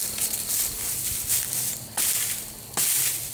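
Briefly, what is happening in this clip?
Wire mesh fencing being yanked off wooden posts through dry leaves and dead grass: light rustling.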